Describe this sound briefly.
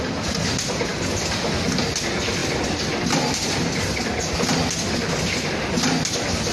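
Rotary pre-made bag packing machine running steadily as it fills facial-mask bags with lotion and seals them: a continuous mechanical clatter with faint irregular knocks.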